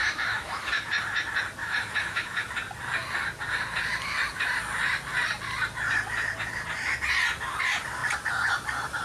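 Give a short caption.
Laughing kookaburras calling together in a long chorus of rapid, repeated cackling notes: the adults are teaching their young to laugh.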